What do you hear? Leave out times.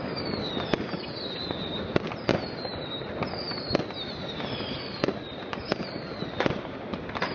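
Many fireworks and firecrackers going off across a city at once: a dense rumble and crackle with frequent sharp bangs.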